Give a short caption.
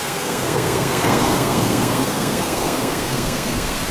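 Steady heavy rain hissing.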